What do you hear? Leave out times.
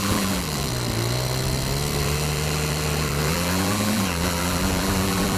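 Toyan FS-S100 four-stroke single-cylinder overhead-cam model engine running in an RC car, revving up and dropping back again and again.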